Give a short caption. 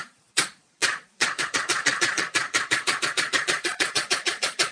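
Plastic pound-a-ball tower toy.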